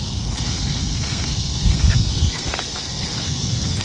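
Cicadas droning steadily in a high, even buzz. Underneath are a low rumble of wind on the microphone and the faint scuff of footsteps.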